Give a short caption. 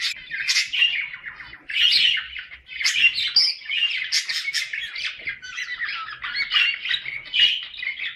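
A pair of budgerigars chattering and warbling almost without pause, with many sharp squawks and chirps mixed in: the courtship chatter of budgies in breeding condition. A few brief soft thumps fall among the calls.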